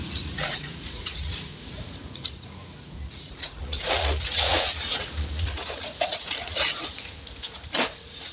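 Clear plastic shopping bag rustling and crinkling in irregular bursts as grocery packets are pulled out of it, with one sharp knock about eight seconds in.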